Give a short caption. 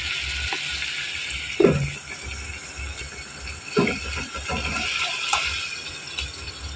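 Metal clinks and scrapes of a steel mixer jar knocked against the rim of a metal pot as tomato-onion purée is poured into hot oil, over a soft sizzle.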